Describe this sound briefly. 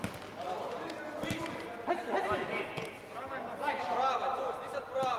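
Players shouting to one another during a small-sided football game on artificial turf, with several sharp thuds of the ball being kicked.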